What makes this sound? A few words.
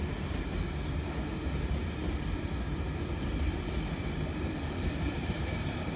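freight train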